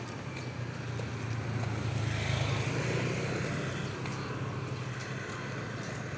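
A motor vehicle's engine running close by, growing louder to a peak about two and a half seconds in and then easing off, as it passes, over street background noise.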